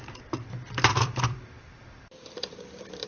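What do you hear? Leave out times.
Small clicks, taps and knocks of hand reassembly of a Husqvarna 350 chainsaw: plastic housing parts, screws and hand tools clinking against each other and the workbench.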